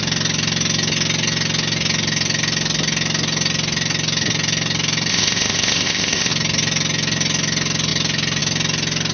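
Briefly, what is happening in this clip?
Fishing boat's engine running at a steady speed, with an unchanging note.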